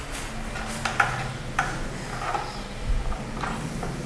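A few light clicks and one dull low thump from hands working at a motorcycle's ignition and wiring, over a faint steady hum. The engine is not running.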